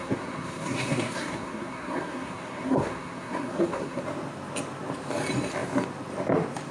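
A utensil scraping and stirring dough in a glass mixing bowl, with soft rustling of flour and dough. Two sharp knocks against the bowl, about three seconds in and near the end, stand out.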